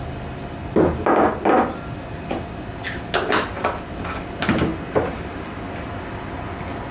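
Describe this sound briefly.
Scattered light clinks and knocks of glassware: a glass measuring cup tapping against glass juice bottles as juice is poured into them and the bottles are handled.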